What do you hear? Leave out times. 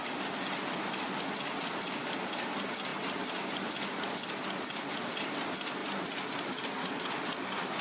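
Nanjiang HD-330 roll-fed square-bottom paper bag machine running in production, a loud, steady, fast mechanical clatter as it feeds, glues and forms paper bags.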